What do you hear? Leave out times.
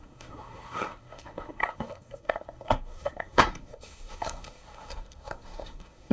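Off-camera handling noise: a run of knocks and clatters of objects being picked up and moved.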